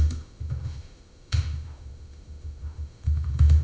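Typing on a computer keyboard: irregular keystrokes, each a sharp click with a dull thud beneath it, coming in short runs with brief gaps.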